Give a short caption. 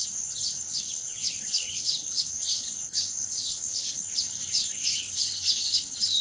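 Baya weavers chattering at their nesting colony: a dense run of quick, high chirps.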